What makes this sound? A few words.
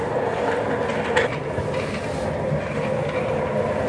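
office chair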